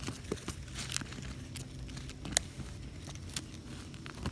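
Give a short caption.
A dog nosing and pawing through dry dirt, twigs and pebbles close to the microphone: irregular scrapes, crunches and clicks of stones.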